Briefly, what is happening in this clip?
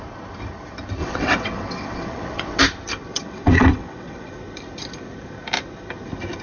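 Irregular sharp metallic clicks and clinks: side cutters biting and prying the rusted axles and small wheels off a diecast Matchbox trailer, with the freed wheel sets clinking down onto the mat.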